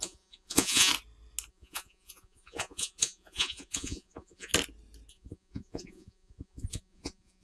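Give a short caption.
Irregular crackling and clicking as the adhesive pull tabs under a smartphone battery are pulled and the adhesive stretches and peels away.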